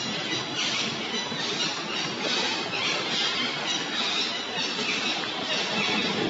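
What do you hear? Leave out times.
Forest ambience.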